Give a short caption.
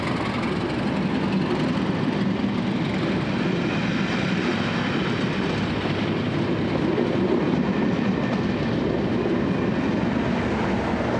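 A Class 37-hauled Network Rail test train passing slowly, its coaches rumbling and wheels clicking over the rail joints.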